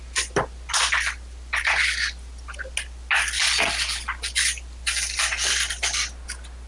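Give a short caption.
A Magic: The Gathering deck being shuffled by hand.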